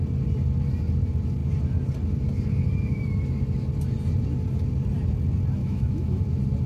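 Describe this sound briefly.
Steady low rumble and hum of an airliner, heard inside the cabin while it taxis, its jet engines running at low power.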